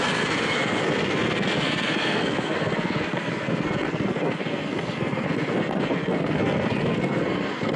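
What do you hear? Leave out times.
Steady rumble of a moving vehicle's engine and road noise, with wind buffeting the microphone.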